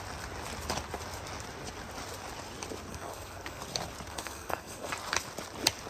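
Horses walking on rocky, leaf-strewn ground, their hooves striking stone in an irregular clip-clop.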